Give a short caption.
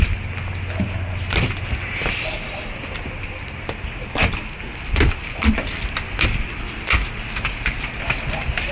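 Scattered knocks and clicks from someone moving about aboard a docked fishing boat, over a steady high hiss.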